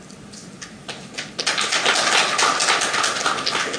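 Light, scattered clapping of a few hands: many quick irregular claps that start about a second in and die away near the end.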